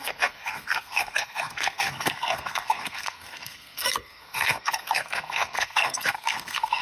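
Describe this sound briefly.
Giant panda biting and chewing a raw carrot.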